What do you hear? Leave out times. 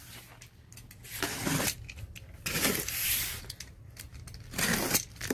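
A corrugated cardboard carton being handled and opened.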